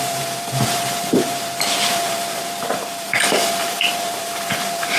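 A man sipping from a beer glass and swallowing, with a few faint clicks of glass and mouth sounds, over a faint steady hum.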